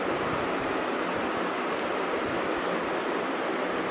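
Steady background hiss of the recording microphone's noise floor, even and unchanging.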